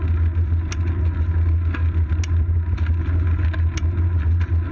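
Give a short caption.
Steady low rumble of road vibration and wind picked up by a seat-post-mounted GoPro Hero 2 on a moving bicycle, with many small rattling clicks from the mount over the road surface.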